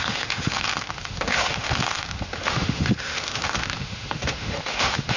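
Small shellfish in their shells sizzling in a frying pan while a spatula stirs them, with many quick clicks and rattles of shell against shell and against the pan.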